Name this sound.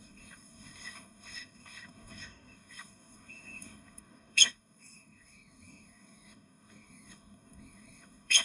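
falcon chicks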